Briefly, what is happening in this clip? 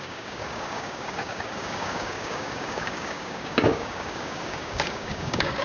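A steady rushing noise.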